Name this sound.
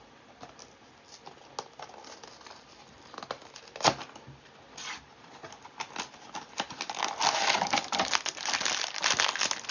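foil bag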